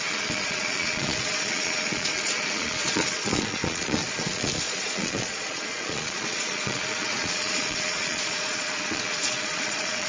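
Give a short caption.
Vacuum cleaner running steadily with a bristle-brush nozzle, sucking up clumps of grey fluff from carpet, its motor holding a steady whine under the rush of air. Irregular crackles and rattles of debris going up the wand fill the first two-thirds.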